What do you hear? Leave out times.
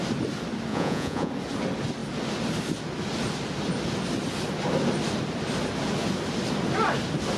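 Strong gale wind blowing across an open ship's deck and buffeting the microphone: a loud, continuous rushing noise.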